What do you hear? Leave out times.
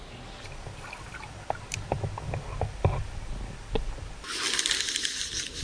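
Muffled lake water sloshing and gurgling against an underwater camera, with scattered knocks and clicks.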